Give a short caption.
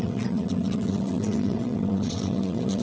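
Felt-tip permanent marker writing on heavy cardstock, in short scratchy strokes that come and go. A low wavering tone runs underneath.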